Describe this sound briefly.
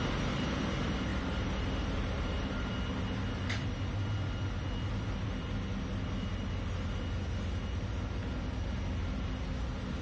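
Loud, steady machinery noise of a container ship's engine room, with a high steady whine over a dense hum.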